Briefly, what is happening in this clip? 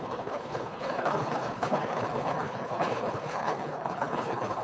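Hand cart's wheels rattling over cobblestones: a continuous clatter of small knocks with a few louder jolts.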